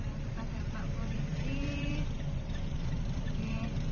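Steady low rumble of a car's running engine heard from inside the cabin, with one short, faint voice sound about two seconds in.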